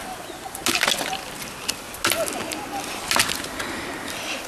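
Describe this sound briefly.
Firewood being chopped by hand with a blade.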